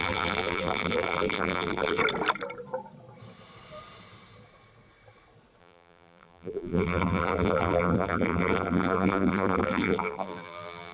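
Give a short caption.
Scuba diver exhaling through a regulator underwater, close to the microphone.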